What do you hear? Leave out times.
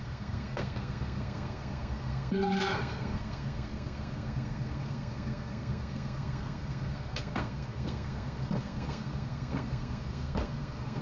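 Steady low hum of kitchen machinery.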